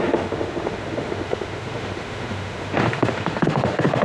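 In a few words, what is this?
horse hooves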